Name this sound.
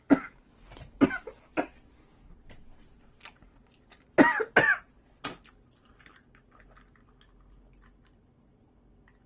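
cough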